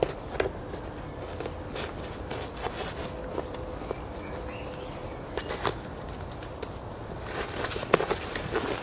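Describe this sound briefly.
Camouflage nylon pouches and webbing being handled.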